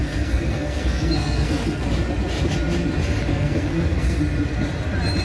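Freight train of tank cars rolling slowly past at close range: a steady rumble of steel wheels on rail, with scattered clicks as the wheels cross rail joints.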